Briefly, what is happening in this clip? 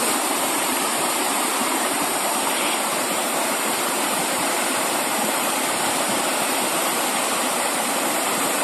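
Steady rush of river water running over rapids.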